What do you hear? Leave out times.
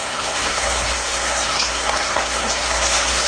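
Battered red snapper chunks deep-frying in a pot of hot oil: a steady sizzle with scattered crackles and pops.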